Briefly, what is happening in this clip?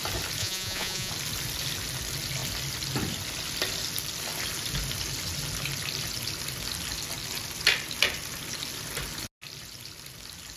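Battered chicken strips deep-frying in hot oil in a frying pan.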